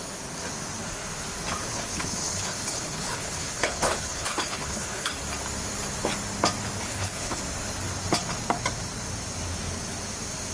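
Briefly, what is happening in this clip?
Food sizzling steadily in a hot pan.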